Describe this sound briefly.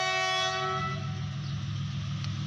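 Train rumbling past on the track, growing steadily louder.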